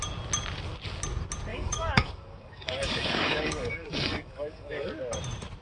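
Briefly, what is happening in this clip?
Steel pitching horseshoes clinking sharply against each other, with a brief metallic ring after each; several clinks.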